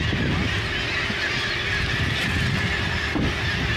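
A large flock of gulls calling together, a dense chorus of many overlapping calls.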